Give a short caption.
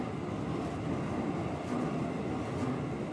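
Keikyu 1000-series electric commuter trains passing close by over a level crossing: a loud, steady rumble of wheels on the rails.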